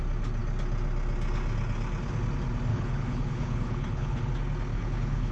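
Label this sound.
tractor engine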